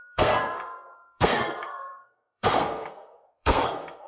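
Four 9 mm pistol shots from a Ruger Security-9 Compact, about a second apart, with steel targets ringing after the hits. The last shot is the magazine's final round, after which the slide locks back.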